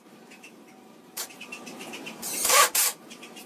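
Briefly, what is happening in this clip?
Cordless drill driving screws into pallet wood in several short bursts, with pauses between them.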